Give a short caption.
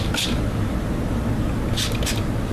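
Trigger spray bottle misting water onto seed-starting mix: about four short hissing squirts in two quick pairs.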